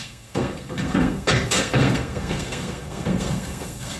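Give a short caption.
Irregular metal clunks, knocks and scrapes as a radiator is worked down into a truck's radiator support.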